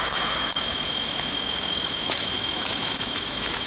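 A cricket singing a steady, unbroken high-pitched trill, with a few faint clicks over it, the loudest about three quarters of a second in.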